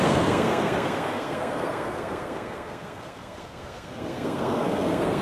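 Sea waves breaking and washing up a shingle beach: a surge near the start that slowly ebbs, then a second wave building and breaking about four and a half seconds in.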